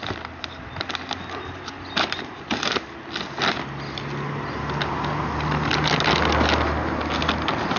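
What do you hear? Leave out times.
Large plastic dry dog food bag being cut and torn open, crinkling and crackling in quick irregular clicks.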